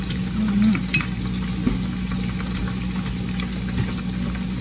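Chicken wings frying in hot oil in a wok, a steady sizzle, over a low steady hum. A light click about a second in.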